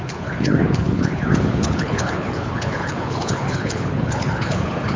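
Wind buffeting the microphone in gusts, under a high chirp that rises and falls, repeated two or three times a second, and scattered faint ticks.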